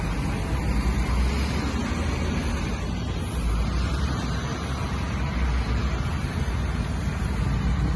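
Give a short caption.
Busy street traffic below: motorcycles, tricycles and cars passing, a steady low rumble of engines and tyres.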